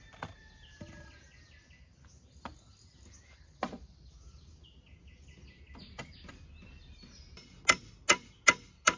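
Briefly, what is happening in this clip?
Hammer driving a nail into a peeled wooden pole.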